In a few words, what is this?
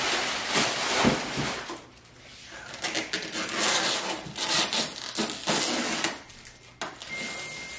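plastic wrap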